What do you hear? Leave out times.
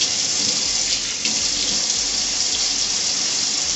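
Kitchen faucet running in a steady stream into a stainless steel sink.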